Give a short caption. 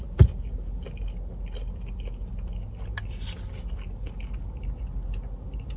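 A person chewing a mouthful of cheese-and-bacon-topped fries.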